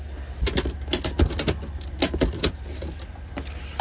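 Ratchet strap buckle being cranked to tighten the webbing over boxed freight: a quick run of sharp metal ratchet clicks about half a second in, then a few single clicks near the end, as the strap is drawn tight.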